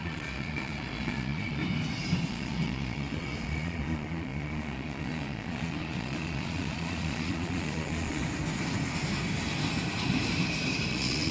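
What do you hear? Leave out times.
Empty centerbeam flatcars and a refrigerated boxcar of a slow freight train rolling by, a steady low rumble and rattle of steel wheels on the rails. Faint high wheel squeal comes and goes.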